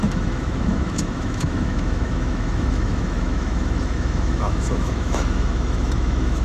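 Steady low hum of a car heard from inside the cabin, the car running at low speed, with a few faint clicks.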